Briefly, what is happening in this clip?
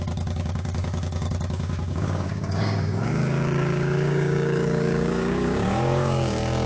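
Polaris RZR side-by-side engine running at a steady idle.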